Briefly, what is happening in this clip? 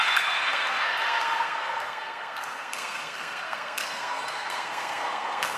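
Volleyball match in a large gym: players and spectators shouting and cheering, with sharp slaps of the ball being hit and bouncing.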